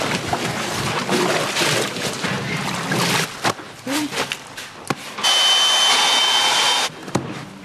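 Gloved hands working napa cabbage for kimchi, the leaves rustling and crunching with small knocks of handling. Around five and a half seconds in comes a loud, steady hiss with a thin whistle in it, lasting about a second and a half.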